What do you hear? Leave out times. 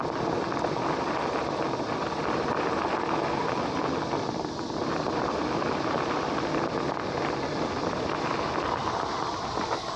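An e-bike being ridden: a steady rushing noise with a faint steady whine.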